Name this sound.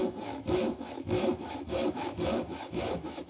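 hand saw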